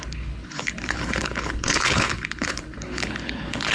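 Clear plastic zip-top bag crinkling as it is handled, with louder bursts about two seconds in and near the end.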